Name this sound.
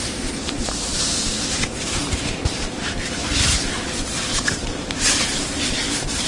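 lens tapping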